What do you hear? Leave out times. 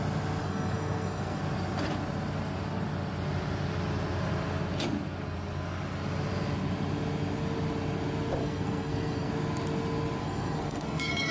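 Hitachi Zaxis 210F amphibious excavator's diesel engine running steadily under load with a steady whine as the machine crawls up the riverbank on its pontoon tracks.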